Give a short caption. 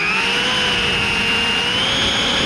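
Onboard sound of an RC Zephyr V-70 flying wing's electric motor and rear pusher propeller running at high power.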